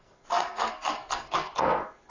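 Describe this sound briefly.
Kitchen knife chopping fresh parsley on a wooden cutting board.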